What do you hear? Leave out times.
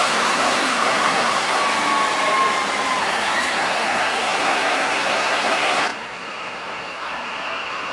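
Diesel locomotive running close by, a steady engine noise with high whining tones that drift slowly down in pitch.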